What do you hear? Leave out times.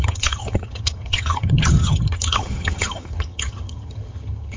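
Close-miked biting and chewing of Turkish Ramazan flatbread spread with ajvar: many sharp wet mouth clicks and crunches, with a few deeper thuds in between and short quieter pauses.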